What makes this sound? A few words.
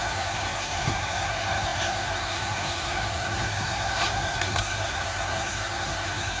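electrical hum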